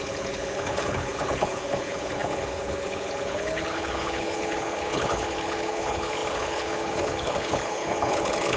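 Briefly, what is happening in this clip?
Cuisinart cordless 5-speed hand mixer whisking whipping cream in a glass bowl: after a few faint clicks.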